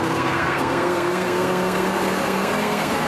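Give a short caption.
Tuned Volvo 850 T5-R's turbocharged five-cylinder engine running steadily, heard from inside the cabin, its pitch shifting slightly.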